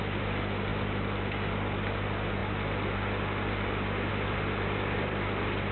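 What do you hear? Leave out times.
Steady electrical hum with an even hiss over it, with a faint tick or two.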